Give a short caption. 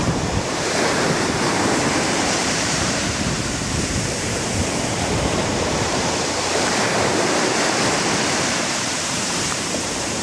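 Small sea waves breaking and washing up a beach.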